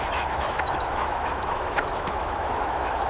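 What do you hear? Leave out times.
Dogs panting hard close by, with footsteps swishing through grass and a few light clicks.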